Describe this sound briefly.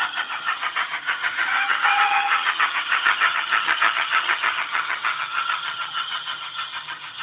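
Hornby Large Prairie tank locomotive model's ESU LokSound micro sound decoder playing steady rhythmic steam exhaust chuffs through a small speaker, swelling and fading as the model runs.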